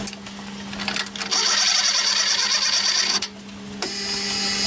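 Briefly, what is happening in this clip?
Clicks and rattles from a plastic drill index as a 2.5 mm drill is taken out.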